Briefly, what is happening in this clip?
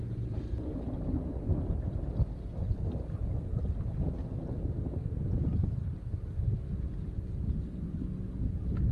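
Wind buffeting the microphone in an uneven low rumble.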